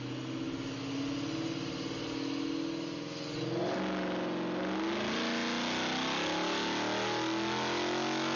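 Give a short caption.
V8 engine with open individual throttle bodies (bare velocity stacks) being revved in the bay. It idles.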